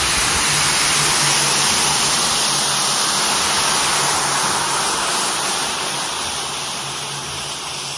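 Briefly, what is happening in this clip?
Rotary floor machine running, its brush scrubbing foamed shampoo into a rug: a steady motor hum under a wet swishing hiss.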